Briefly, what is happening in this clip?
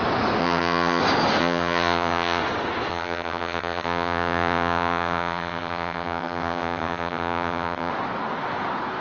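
Boeing 777's twin turbofan engines spooling up.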